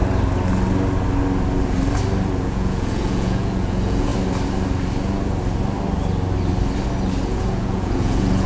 lawn-mower, ASV training areal, cologne
recorded june 4, 2008 - project: "hasenbrot - a private sound diary"
near stadium